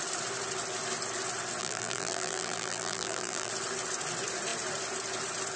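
Electric well pump running steadily with a constant hum, while water gushes from its pipe and splashes onto the ground: the pump is primed and delivering water from the well.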